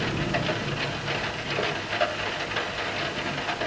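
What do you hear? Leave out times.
Rain falling and pattering, a dense run of fine taps over a steady hiss.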